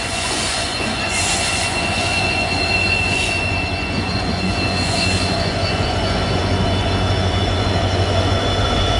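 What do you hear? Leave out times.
Twin diesel locomotives, led by a WDG4 (EMD GT46MAC), passing close with a heavy engine drone and thin wheel squeal, hauling loaded BTPN tank wagons.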